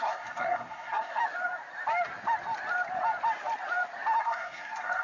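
A flock of snow geese calling together: a dense, continuous chorus of short, overlapping honks, several a second.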